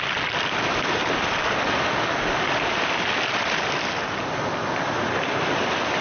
Sentier du littoral par Ault, Bd Circulaire, Ault, France - Ault
Ault (Département de la Somme)
Ambiance au flanc des falaises